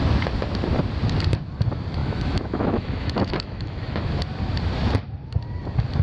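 Aerial fireworks shells bursting one after another in a dense run of booms and crackles, with one sharp, loud bang about five seconds in, over a steady low rumble.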